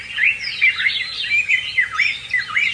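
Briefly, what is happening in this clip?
Many small birds chirping and twittering, the calls short and sliding in pitch, over a low steady hum.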